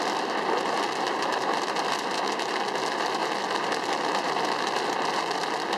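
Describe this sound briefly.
A dense fireworks barrage fired off a skyscraper, its many reports running together into a steady crackling rumble with no single bang standing out.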